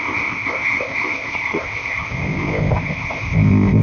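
Frogs croaking in a steady chorus, with many short croaks and a deeper, drawn-out call in the second half.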